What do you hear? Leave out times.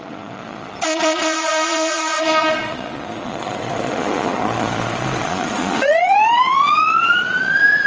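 Pierce fire truck responding under emergency warnings: a long horn blast.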